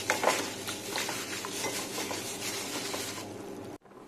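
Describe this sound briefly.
Sliced eel being mixed by a plastic-gloved hand in a ceramic bowl of honey, lemon, salt and pepper marinade: irregular wet mixing with small clicks of the pieces against the bowl.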